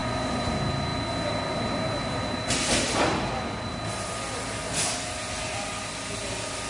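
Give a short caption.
LESHAN electric extrusion blow-moulding machine running a one-station test cycle: a steady machine hum with several high whining tones.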